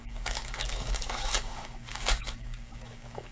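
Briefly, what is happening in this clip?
A cardboard trading-card hobby box being opened and its foil card packs pulled out and set down: irregular crinkling and tearing with light taps.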